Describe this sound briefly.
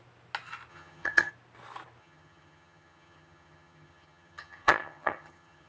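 Scattered clinks and knocks of kitchen handling: a metal spoon tapping in a ceramic mug and containers set down on the countertop, a few ringing briefly.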